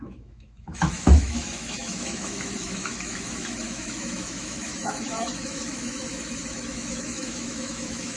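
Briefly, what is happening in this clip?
Kitchen faucet running into a stainless-steel sink, with the stream splashing over hands being washed.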